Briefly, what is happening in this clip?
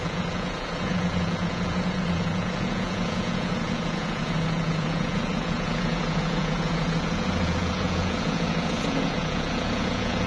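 Diesel engine of a loaded dump truck running at low revs while the truck manoeuvres, its engine note rising and falling.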